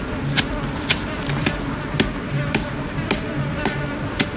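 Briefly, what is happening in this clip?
Wooden pestle pounding chilies, garlic and salt in a clay mortar.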